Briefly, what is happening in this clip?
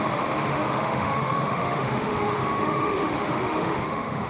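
Propane torch burning steadily, its flame played along the underside of wooden roof boards to char them.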